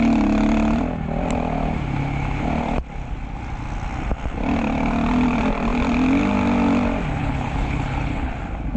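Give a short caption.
Motocross bike engine running hard and steadily, its pitch rising and falling with throttle and gear changes, dipping briefly a few times.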